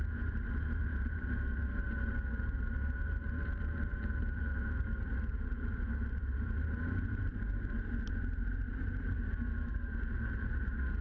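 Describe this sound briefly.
Snowmobile engine running at a steady cruising speed, heard close up from a camera mounted on the sled. A deep rumble lies under a steady high whine that rises and falls slightly in pitch as the throttle varies.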